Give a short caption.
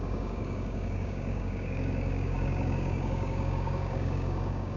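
JCB 3DX backhoe loader's four-cylinder diesel engine running steadily while the loader works.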